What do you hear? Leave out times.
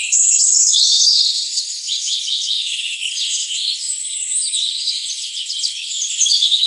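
Forest birdsong from a nature recording.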